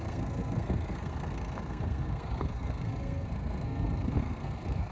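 Steady low rumble of a boat's engine running, mixed with wind buffeting the microphone.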